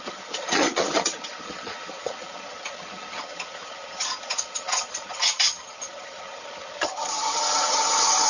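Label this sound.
MIG welder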